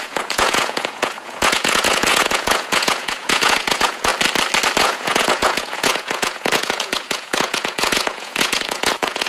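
Firecrackers going off for Chinese New Year: a rapid, continuous run of sharp cracks and pops.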